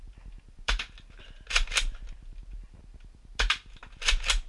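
Nerf Modulus Tri-Strike spring-powered dart blaster fired single-shot and primed between shots: sharp plastic clacks, a single one followed by a quick pair, twice over.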